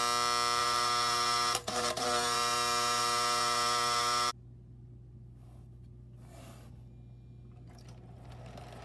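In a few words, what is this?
toy train accessory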